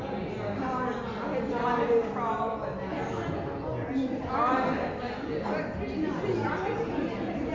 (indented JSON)
{
  "title": "neoscenes: The Green Bench, Burn opening",
  "date": "2010-02-03 17:46:00",
  "latitude": "-39.93",
  "longitude": "175.05",
  "altitude": "31",
  "timezone": "Pacific/Auckland"
}